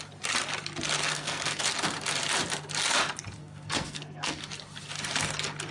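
Irregular rustling and clicking of plastic packaging and small plastic parts being handled, strongest about three seconds in, over a steady low hum.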